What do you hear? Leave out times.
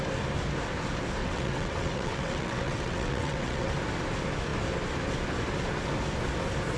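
1924 Mirrlees diesel pumping engine running steadily: a loud, continuous clatter of its valve gear and moving parts.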